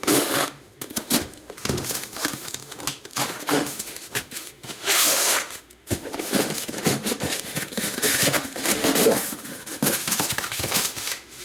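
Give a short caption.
A cardboard shipping case of sealed trading-card hobby boxes being opened and unpacked by hand.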